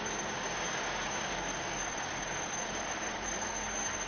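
Stationary passenger train's engine running beside the platform: a loud, steady drone with a low hum underneath.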